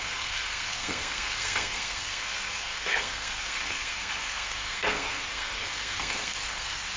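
Cabbage, onion and pepper sizzling in a stainless steel frying pan over a gas flame while being stirred with a wooden spoon, a steady hiss with three sharp knocks of the spoon on the pan.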